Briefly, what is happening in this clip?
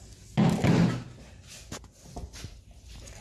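Heat gun blowing steadily over wet epoxy resin to pop surface bubbles.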